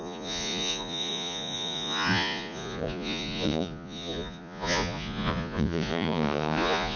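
Fishing reel being cranked to bring in a hooked fish: a fast mechanical clicking that grows louder over the last few seconds.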